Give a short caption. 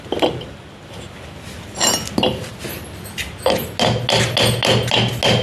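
A metal rod tapping the mechanical seal's seat down into a Tullu water pump's cast-iron seal housing. There are a few single taps.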